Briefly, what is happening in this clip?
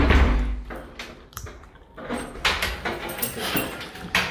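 A wooden door being worked with a newly fitted lever-handle lock.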